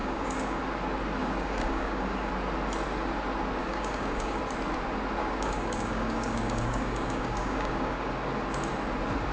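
Scattered clicks from a computer mouse and keyboard, quick runs of them near the middle, over a steady hiss and low hum.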